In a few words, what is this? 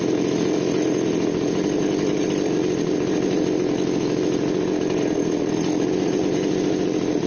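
chainsaw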